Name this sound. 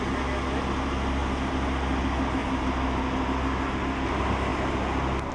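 car engine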